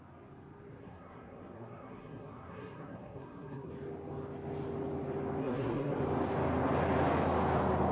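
Diesel semi-trailer truck hauling a loaded car-carrier trailer at highway speed. It approaches and passes by, its steady engine note and tyre noise growing louder to a peak about three-quarters of the way in, then falling away quickly as it goes past.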